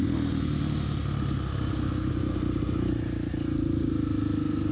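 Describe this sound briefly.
Dirt bike engine running while riding, its pitch rising and falling with the throttle, with wind noise on the microphone.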